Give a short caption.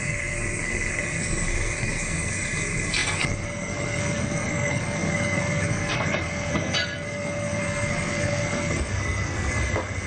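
Steady low rumble of commercial kitchen equipment, with a faint steady hum tone above it. A few light clicks, like utensils or a steel bowl being knocked, come through it.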